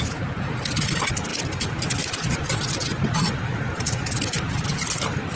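Cleaver blade slicing down a cooked sweet-corn cob on a wooden cutting board, crisp irregular cutting and crackling with kernels dropping onto the board; a few sharper clicks stand out.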